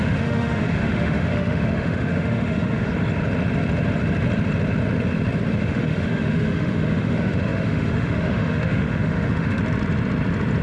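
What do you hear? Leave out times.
Several two-wheel tractors' single-cylinder diesel engines (Kubota RT-series) running together as the tractors haul trailers through deep mud.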